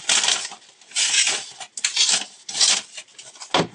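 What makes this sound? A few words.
knife sharpener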